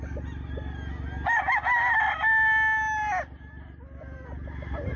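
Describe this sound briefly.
Gamefowl roosters of McLean Hatch and Butcher Kelso lines crowing and clucking, several birds calling over one another.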